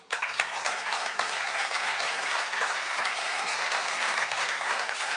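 Large audience applauding: dense clapping from many hands that starts abruptly and holds steady.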